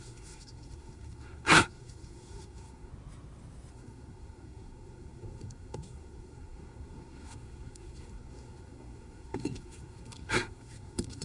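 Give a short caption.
Small fired clay pieces handled and set down on an adobe stove's clay hearth: a string of sharp clinks and knocks at uneven intervals.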